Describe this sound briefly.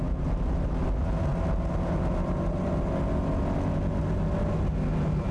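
1980 Porsche 911 SC's 3.0-litre air-cooled flat-six under full racing load, its pitch climbing again and again as it is driven hard through the gears. Very loud, with road and wind noise beneath it.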